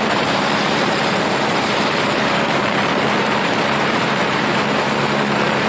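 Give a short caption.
Small aircraft's engine and propeller running at a steady cruise, heard from the cockpit under a constant rush of wind.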